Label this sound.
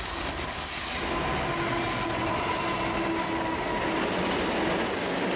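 freight train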